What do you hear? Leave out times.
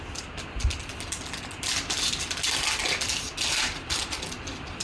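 A foil trading-card pack being torn open and crinkled by hand.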